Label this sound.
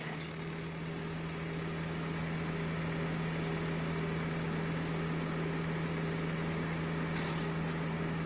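wood chipper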